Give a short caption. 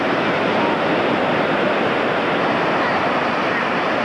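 Ocean surf washing steadily, with no single wave crash standing out, heard through an old camcorder microphone that makes it sound dull and narrow.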